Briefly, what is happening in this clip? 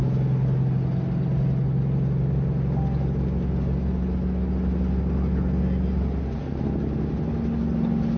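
Steady low drone of a vehicle's engine at highway speed.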